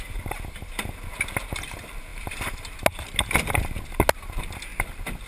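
Water sloshing and wind noise around a small sailing dinghy under way, with two sharp knocks a little over a second apart near the middle.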